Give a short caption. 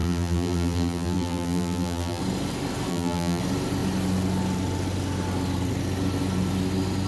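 Mower engine running steadily under load while cutting grass, heard up close.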